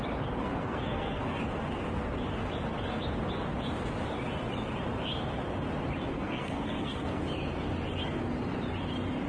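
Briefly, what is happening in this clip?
Outdoor ambience: many short bird chirps over a steady background hiss and hum.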